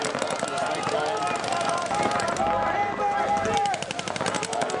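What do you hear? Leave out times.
Many paintball markers firing rapid streams of shots at once, making a continuous fast rattle, with voices shouting over it.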